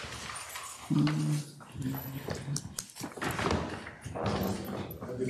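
Courtroom room noise of people moving: rustling, shuffling and handling sounds, with a short voice sound about half a second in.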